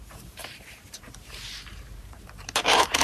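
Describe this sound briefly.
Handling a ring-binder photocard album with plastic card sleeves.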